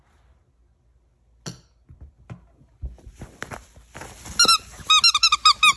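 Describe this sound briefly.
A quick run of about eight short, high squeaks, each rising and falling in pitch.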